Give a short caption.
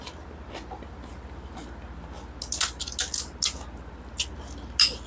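Crisp, hollow pani puri shells cracking as fingers poke them open and they are bitten into, heard as scattered sharp crackles that come in quick bunches.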